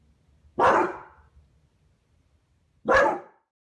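Two loud barks from a yellow Labrador retriever at a window, about two seconds apart.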